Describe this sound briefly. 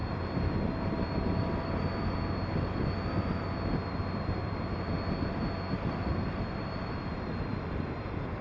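Honda Gold Wing motorcycle on the move, its engine running under a steady rush of wind on the microphone.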